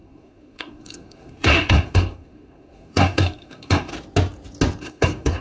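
Hard-boiled egg shell being cracked against a countertop: a few sharp knocks near one and a half seconds in, then a quicker run of cracks, about four a second, over the last half.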